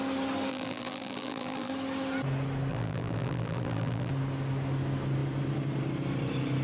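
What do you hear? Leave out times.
A motor vehicle's engine running steadily, with indistinct voices.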